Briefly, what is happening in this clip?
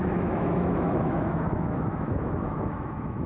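A motor vehicle passing on the road.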